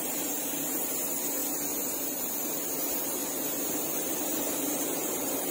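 Steady hiss of a compressed-air gravity-feed spray gun laying down clear coat, with a steady low hum under it.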